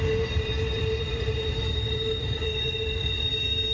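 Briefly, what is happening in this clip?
Train rolling through a tight curve, its steel wheels squealing against the rails: several steady, sustained high tones over a continuous low rumble.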